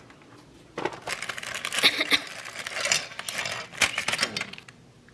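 Clear plastic packaging crinkling and rustling while small plastic caulking scraper tools click and clatter on a hard countertop, busiest from about a second in until shortly before the end.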